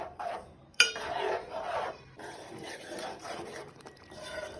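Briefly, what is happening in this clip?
A spoon stirring and scraping thick curry in a steel pot, in short stretches that start and stop abruptly.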